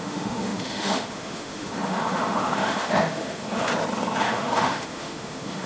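Dogs growling in play while pulling on a toy in a tug of war, the growls coming in a few rough surges through the middle, with a couple of short clicks.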